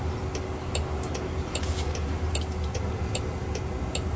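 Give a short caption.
Steady, evenly paced clicking of a car's turn signal inside the cabin of a car stopped at an intersection, over a low steady hum of traffic and cabin noise.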